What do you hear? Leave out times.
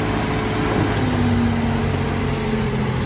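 Heavy diesel engine of an earthmoving machine running under load.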